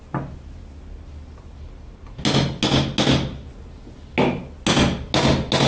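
Small hammer striking a wooden block held against a pendant motor's metal housing: a light knock about half a second in, then seven sharp taps, three in quick succession and then four more.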